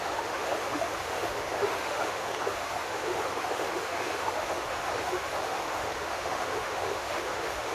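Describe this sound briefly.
Shallow creek running steadily over a rocky bed: an even, continuous babble of water.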